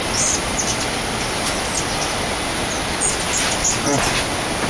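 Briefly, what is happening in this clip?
A flock of rufous hummingbirds at a feeder: short, high chips and twitters scattered over a steady hiss.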